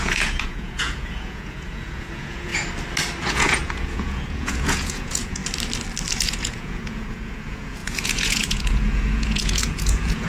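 Hands rummaging in a smart door lock's packaging: clear plastic bags of small metal screws and fittings crinkling and clinking against each other, with cardboard rustling, in irregular bursts.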